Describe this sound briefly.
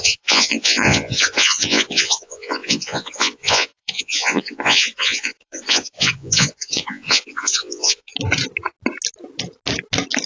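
Close-miked eating: wet chewing and lip-smacking of dal and rice, with many sharp mouth clicks, alongside fingers squishing and mixing the food on a metal plate.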